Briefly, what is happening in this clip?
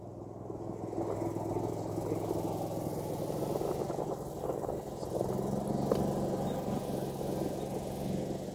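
A golf driver striking a teed ball.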